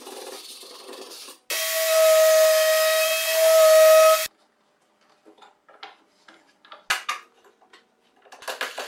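A hand rubs a freshly glued laminate sheet down onto a plywood table. About one and a half seconds in, a power tool runs steadily for about three seconds and cuts off suddenly. Then come scattered light clicks and knocks of wooden parts as the table is fitted to the disc sander.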